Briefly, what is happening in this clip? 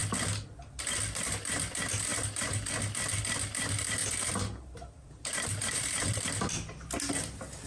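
Sewing machine stitching in several runs with short stops between them.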